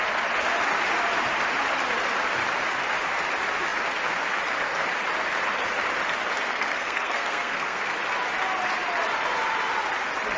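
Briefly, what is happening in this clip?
Concert-hall audience applauding steadily, with scattered shouts from the crowd.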